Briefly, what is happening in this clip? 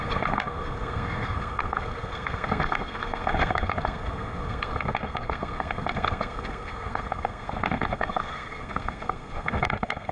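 Gravel bike running fast downhill on a rough road.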